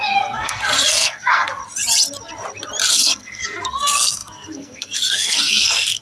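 A steel kitchen knife's edge scraped along the edge of a red sharpening stone in a series of short strokes, roughly one a second. The blade's old edge is being ground off (dulled) before it is resharpened.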